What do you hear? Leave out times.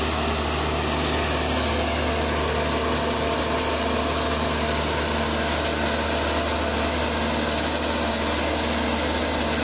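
Elgin Pelican street sweeper running steadily on its John Deere 4039 four-cylinder turbo-diesel engine, with its rotating brushes scrubbing concrete.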